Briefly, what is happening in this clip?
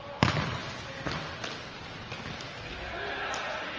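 Futsal ball being kicked and bouncing on a hard indoor court.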